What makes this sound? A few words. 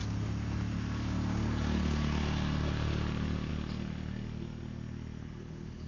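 vehicle engine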